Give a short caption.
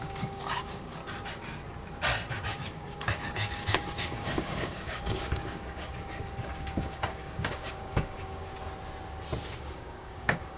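Australian Shepherd mother dog panting in short, irregular breaths, over a faint steady hum.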